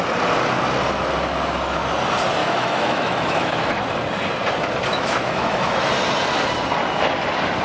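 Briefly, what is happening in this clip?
Heavy truck's diesel engine running close by.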